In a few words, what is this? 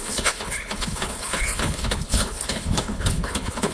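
clicks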